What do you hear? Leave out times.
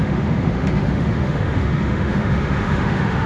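Steady, mostly low-pitched road and engine noise heard inside the cabin of a moving car.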